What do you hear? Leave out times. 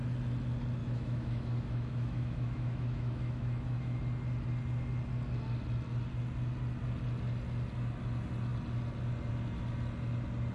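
1983 New Holland 8060 combine harvester running at work in the field: a steady engine hum over the broad noise of the threshing machinery.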